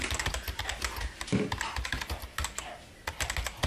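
Rapid, irregular light clicks and taps of a plastic jar and a small box being handled and opened on a kitchen counter.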